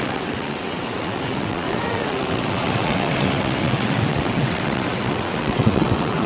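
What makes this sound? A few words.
ocean waves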